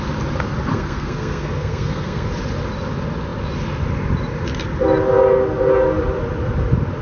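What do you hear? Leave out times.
A Norfolk Southern freight train's diesel locomotive approaching, its engine and wheels on the rails making a steady low rumble.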